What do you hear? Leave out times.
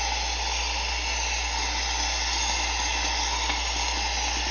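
Can of air duster spraying its liquid propellant through the straw into a glass of water.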